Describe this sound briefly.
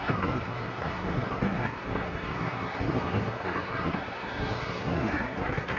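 Wind buffeting a riding cyclist's camera microphone, in steady gusty noise, with motor traffic passing on the road.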